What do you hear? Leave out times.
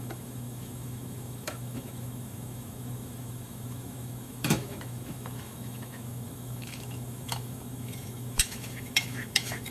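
Metal spades mixing ice cream on a cold stone plate: scattered sharp taps and clacks of metal on the slab with quieter scraping, coming in clusters, over a steady low hum.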